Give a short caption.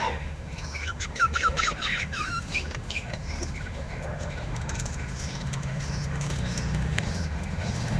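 Budgerigars chirping.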